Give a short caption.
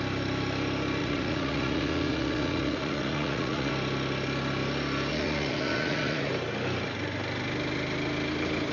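Motorcycle engine running steadily, its engine speed shifting a few times.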